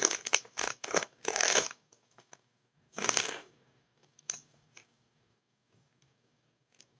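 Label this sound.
packaging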